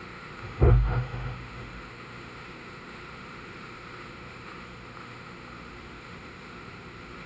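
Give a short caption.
Steady rushing of a river in flood.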